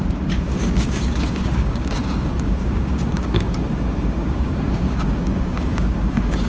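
Scattered faint ticks and scratches of fingers handling a plasticard door as it is pressed into a card model building, over a low steady hum.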